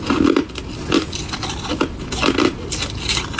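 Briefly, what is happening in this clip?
A person biting and chewing crushed ice close to the microphone, making rapid, irregular crunches and crackles.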